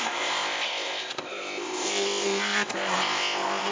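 Citroën C4 WRC rally car's turbocharged four-cylinder engine accelerating hard through the gears, its pitch rising steadily. It upshifts twice, about one and a half seconds in and near three seconds in, and each shift is marked by a brief crack and a sudden drop in pitch.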